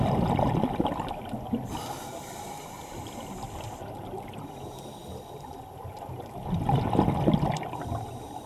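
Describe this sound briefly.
Scuba diver's exhaled breath bubbling out of the regulator, heard underwater.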